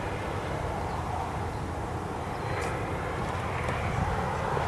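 Steady low outdoor rumble, with a faint click about three seconds in as the door's key lock is turned and unlatched.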